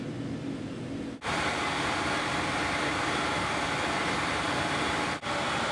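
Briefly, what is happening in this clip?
Steady machine hum.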